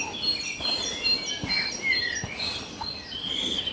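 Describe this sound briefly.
Songbirds singing in woodland: many short, quick chirps and trills overlapping throughout, with faint low thuds underneath.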